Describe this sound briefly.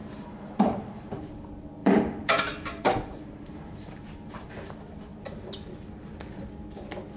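Stainless-steel spiral-mixer bowl knocked and clanked as pizza dough is pulled out of it by hand. A handful of sharp metallic knocks with a short ring.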